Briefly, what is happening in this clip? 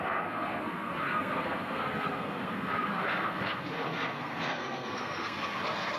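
Learjet business jet's twin turbofan engines at climb power, passing overhead: a loud, steady jet rush with a thin whine that slowly falls in pitch as the aircraft goes by.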